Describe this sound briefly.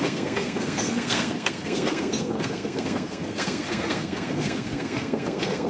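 Loaded log cars of a freight train rolling past, wheels clicking and clacking over the rail joints as the train brakes to a sudden stop.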